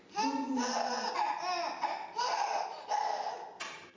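Five-month-old baby belly-laughing, several loud high-pitched peals with brief pauses between.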